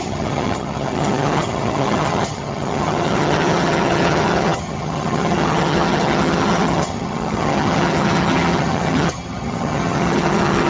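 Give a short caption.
Automatic eye drop bottle filling, plugging, capping and labeling machine running, with a steady motor hum.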